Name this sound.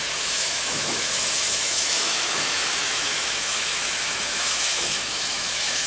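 steam locomotive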